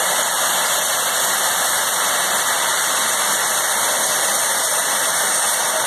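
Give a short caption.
Air casters under a yacht's cradle giving a steady, loud hiss of compressed air rushing out from under them as the load floats across the concrete floor.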